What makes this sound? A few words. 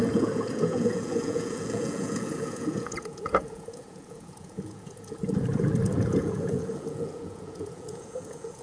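scuba bubbles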